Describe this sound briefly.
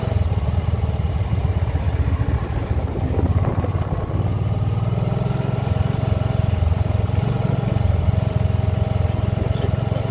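Can-Am motorcycle's engine running steadily while riding along, under heavy low rumble of wind buffeting the microphone.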